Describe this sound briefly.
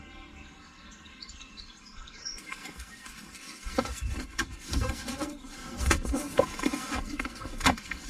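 Birds chirping over knocks and clatter of camping gear being lifted out of a car's boot and set out.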